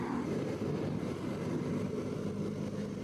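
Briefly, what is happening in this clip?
BMW GS boxer-twin motorcycle cruising at a steady speed, the engine running evenly under a rush of riding wind.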